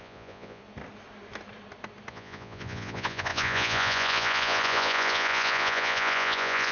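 Audience applause in a hall: a few scattered claps at first, swelling to full, steady applause about two and a half seconds in.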